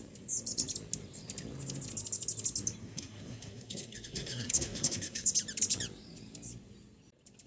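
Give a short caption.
Small birds chirping: quick runs of high, thin chips and ticks, coming in several stretches.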